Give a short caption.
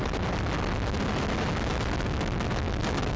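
Motorcycle engine pulling away, its pitch rising.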